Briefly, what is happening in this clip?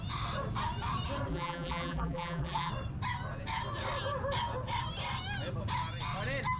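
Many short, high calls from caged animals at a pet market, coming over and over, over a steady din of voices and background noise.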